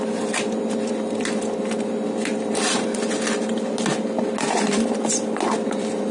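Lidded plastic food container of chopped vegetables being shaken and tipped to mix it, with irregular knocks and rattles of the contents and the container, over a faint steady hum.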